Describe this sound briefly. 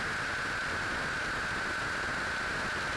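T-Rex 600 RC helicopter in flight, heard from a camera on its landing skid: a loud, constant rushing noise of rotor wash, wind and vibration, with a steady high whine that drifts slightly in pitch.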